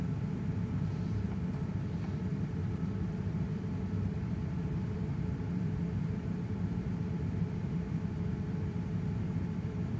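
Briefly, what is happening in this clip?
Steady cabin rumble of a Boeing 787-9 Dreamliner with its jet engines running, heard from inside the cabin. A deep, even roar carries a few faint steady whining tones over it.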